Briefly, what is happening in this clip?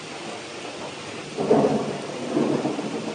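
Steady rain falling, an even hiss throughout.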